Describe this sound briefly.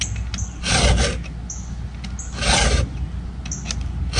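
STIHL 2-in-1 chain sharpener's round and flat files rasping across chainsaw chain teeth, filing cutter and depth gauge in one pass.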